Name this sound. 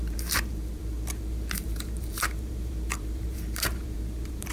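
ice cube tray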